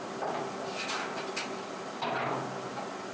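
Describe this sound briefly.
Metal clunks and knocks from a server rack door being handled and fitted: a handful of separate knocks with small ticks between.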